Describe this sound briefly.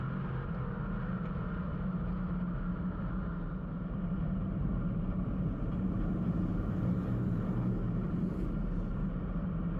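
Street stock race car's V8 engine running hard under racing load, heard from inside the cockpit.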